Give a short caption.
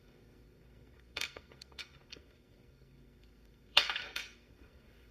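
Small plastic doll parts and accessories being handled, clicking and tapping against a glass tabletop in a few short, scattered knocks.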